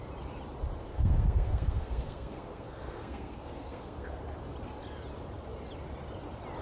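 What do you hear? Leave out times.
Outdoor ambience of a steady low wind rumble on the microphone.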